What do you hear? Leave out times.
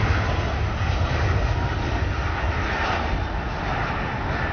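Boeing 737 airliner's jet engines as the plane passes close by.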